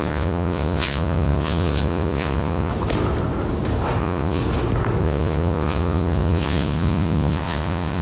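Footsteps on a dirt forest trail with leaf litter, irregular crunches and taps a second or so apart, over a steady high-pitched insect drone.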